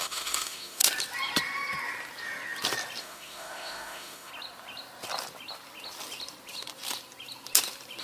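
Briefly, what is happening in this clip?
Pruning shears snipping through citrus fruit stems.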